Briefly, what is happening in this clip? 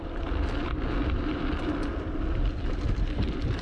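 Bicycle rolling along a dirt forest track: tyre noise with scattered rattling ticks from the bike over bumps, and wind rumbling on the microphone.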